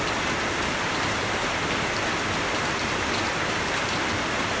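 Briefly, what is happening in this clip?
Steady rain falling, a dense, even hiss that holds at the same level throughout.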